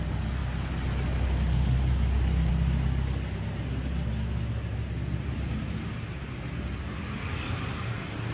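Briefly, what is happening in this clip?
Street traffic.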